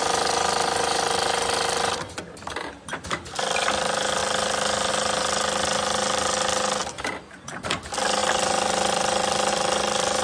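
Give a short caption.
Semi-automatic flap disc making machine running in repeating cycles.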